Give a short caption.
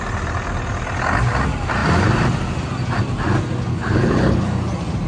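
Scania 164L 580's V8 diesel engine running at idle, with several short surges of louder noise that sound like brief revs.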